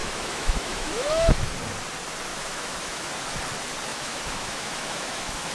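Waterfall: a steady rush of falling water, with two low thumps in the first two seconds.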